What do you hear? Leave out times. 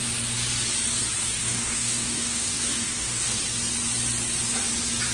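Gravity-feed compressed-air spray gun with a 1.4 nozzle spraying primer.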